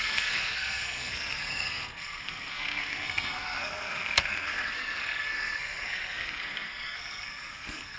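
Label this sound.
model train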